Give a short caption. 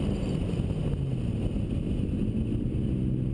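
Toyota Supra twin turbo's 2JZ-GTE straight-six revving up and easing off through a lap.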